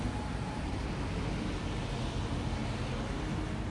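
Street traffic: cars passing along the street, a steady hum of engines and tyres.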